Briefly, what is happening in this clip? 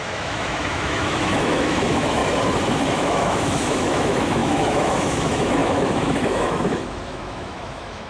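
A TER passenger train running past.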